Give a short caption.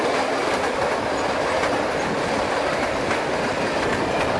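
Freight train hauled by an electric locomotive passing at close range, a long string of tarpaulin-covered wagons running by on the track.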